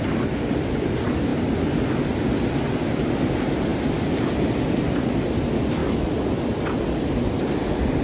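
Ocean surf washing up a flat sand beach, mixed with low rumbling wind noise on the microphone. The sound is a steady rush that cuts off suddenly near the end.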